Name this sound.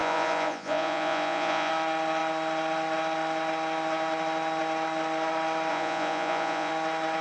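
stick blender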